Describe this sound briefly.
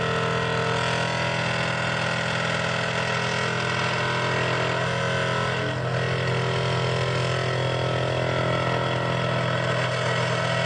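Vibratory pile hammer on a long-reach excavator driving a steel sheet pile into the ground.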